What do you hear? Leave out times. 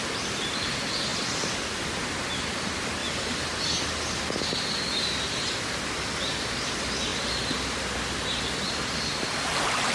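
Small birds chirping again and again over a steady outdoor hiss, with a few light clicks.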